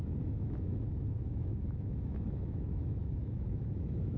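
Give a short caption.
Honda CRF1100L Africa Twin's 1084 cc parallel-twin engine at a steady cruise, mixed with wind rushing over the camera microphone. An even, unchanging rumble with no gear changes or throttle blips heard.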